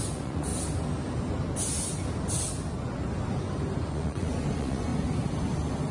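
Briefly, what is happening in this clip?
Knitting mill floor noise: circular knitting machines running with a steady mechanical din.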